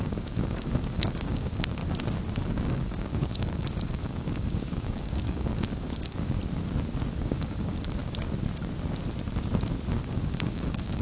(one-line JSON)
{"title": "Lithuania, Stabulankiai, fireplace", "date": "2013-10-12 14:40:00", "description": "little fireplace at ancient heathen site", "latitude": "55.52", "longitude": "25.45", "altitude": "174", "timezone": "Europe/Vilnius"}